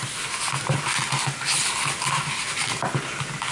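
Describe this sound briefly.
Kitchen knife blade wedged and worked under the glued cardboard top layer of an eyeshadow palette, making irregular scraping, scratching and creaking strokes with a few sharp clicks.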